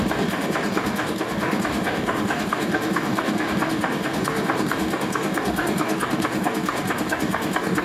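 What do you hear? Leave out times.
Slavia stationary combustion engine running steadily with a rapid, even beat.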